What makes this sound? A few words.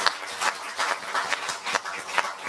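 applause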